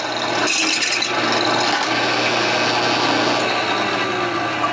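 Drill press running with a steady motor hum as its bit bores down into a metal pipe, grinding and scraping through the metal.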